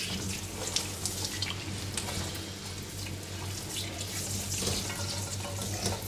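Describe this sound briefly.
Water from a hand-held salon spray nozzle running onto wet hair and into a backwash basin, its hiss surging and easing as the stream is moved and hands work through the hair.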